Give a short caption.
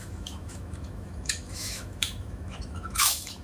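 A person chewing and biting mouthfuls of dry-tossed instant noodles with pork and meatballs, close to the microphone, with many irregular sharp smacks and clicks.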